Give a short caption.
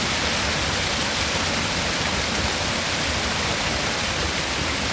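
Water of a small man-made waterfall and stream rushing steadily over rocks.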